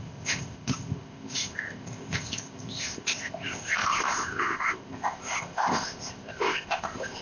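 A dog whining and giving short yips, with scattered short clicks in between; the loudest cry comes about four seconds in.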